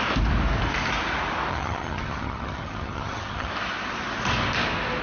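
Ice hockey game play in a rink: a steady noisy arena background with a heavy thump about half a second in and a couple of sharper knocks later.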